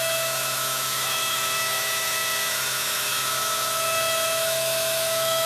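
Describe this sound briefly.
A robot-held random orbital sander running steadily as it sands a flat slab door panel: a continuous hiss over a steady whine of several pitches, swelling slightly as the sander moves across the panel.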